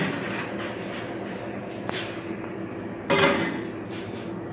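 Microwave oven door pulled open with a click, then quiet handling and, about three seconds in, a short clatter with a brief ring as an aluminium cake tin is set down on the oven's metal rack.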